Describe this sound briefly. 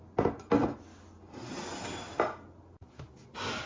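Kitchenware being handled on a work surface.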